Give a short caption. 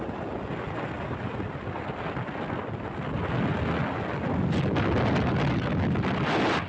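Wind rushing over a phone's microphone on a moving motorcycle, a loud rumbling noise that swells and eases several times, with the ride's vehicle noise underneath.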